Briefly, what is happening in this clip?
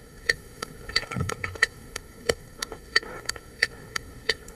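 Recording-software metronome click leaking from open-back headphones into the microphone.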